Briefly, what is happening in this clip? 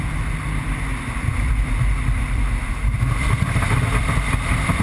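Onboard sound of a car at full throttle on a race track: its engine note climbing steadily under heavy wind noise.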